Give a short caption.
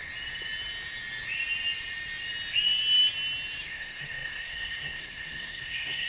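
Forest insect chorus.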